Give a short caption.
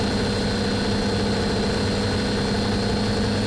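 DJI F450 quadcopter's four brushless motors (DJI E300, 920kV) spinning 9.4-inch props in steady flight, picked up by the onboard action camera.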